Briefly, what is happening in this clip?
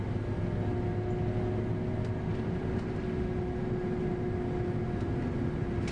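Scania K310UB bus running on the road, heard from inside the cabin: its 8.9-litre five-cylinder Scania DC9 diesel and ZF Ecomat six-speed automatic gearbox.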